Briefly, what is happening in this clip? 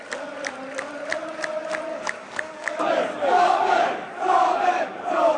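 Football crowd singing a chant.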